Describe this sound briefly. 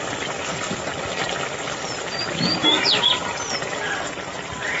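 Tengra fish curry boiling in an open kadhai, a steady bubbling simmer.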